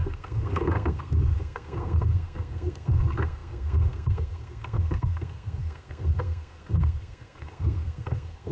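Small waves slapping and lapping against the hull of an anchored plastic sit-on-top kayak, in uneven low thumps, with light clicks of fishing tackle being handled.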